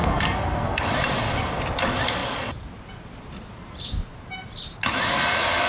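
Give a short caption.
Champion electric winch motor running in several bursts as it is worked in and out from a wireless remote.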